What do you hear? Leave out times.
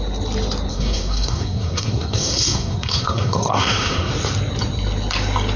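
Close-up chewing of crispy fried catfish: faint, irregular crunches and mouth sounds.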